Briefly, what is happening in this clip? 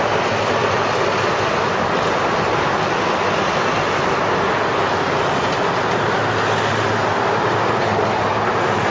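Loud, steady ride noise from inside a moving road vehicle in city traffic, with a steady low hum under it.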